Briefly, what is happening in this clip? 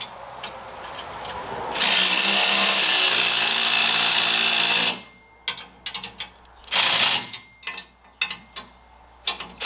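Cordless impact driver running nuts down on hitch extension collar bolts.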